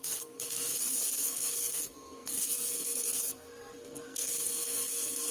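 Stick (arc) welding: a few short crackles as the electrode is struck, then three runs of steady, dense crackling hiss from the arc, each one to two seconds long with short breaks between.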